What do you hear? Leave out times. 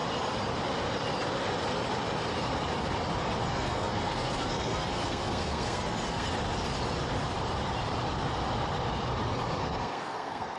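Loaded container freight wagons rolling past close by: a steady, dense rumble and rattle of steel wheels on the rails.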